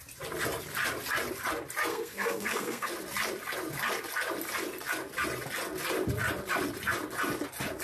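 Milk squirting from a cow's teats into a pail as she is milked by hand, in a quick, steady rhythm of strokes. A sharp knock near the end is the loudest sound.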